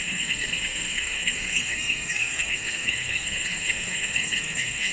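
Chorus of insects such as crickets: a high, continuous buzz with a lower trill of fast, even pulses beneath it.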